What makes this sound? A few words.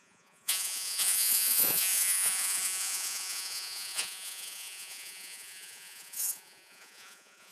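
power tool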